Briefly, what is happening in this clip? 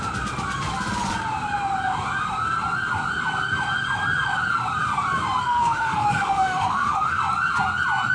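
Vehicle siren wailing.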